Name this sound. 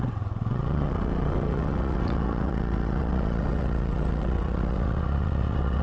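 scooter engine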